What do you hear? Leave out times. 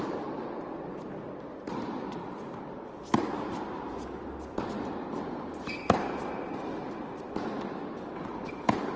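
Tennis rally on an indoor hard court: the ball is struck back and forth by rackets.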